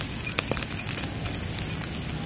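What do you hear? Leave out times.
Satay-marinated chicken feet grilling on a wire rack over glowing charcoal: steady sizzling and crackling with scattered sharp pops, and a few dull knocks.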